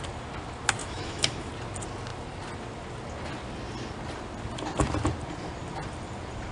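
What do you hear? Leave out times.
Scattered light metallic clicks and rattles of a chainsaw chain and bar being handled by hand, over a faint steady background hum.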